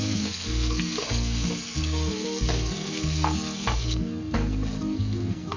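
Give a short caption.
Sliced onions sizzling in hot oil in a pressure cooker pot, stirred with a metal perforated ladle that clicks and scrapes against the pot now and then.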